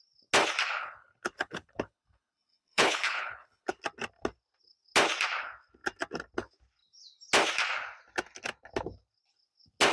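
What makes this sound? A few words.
rifle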